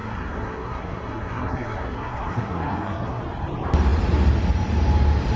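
Outdoor road-traffic noise: a steady hiss of passing vehicles that grows slightly louder. About four seconds in it switches abruptly to a louder, lower rumble with a faint steady tone.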